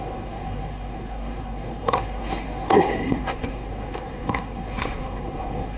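Tennis rally on a grass court: a quick run of sharp racket-on-ball hits and ball bounces, starting a little under two seconds in and lasting about three seconds, the loudest hit about half a second after the first.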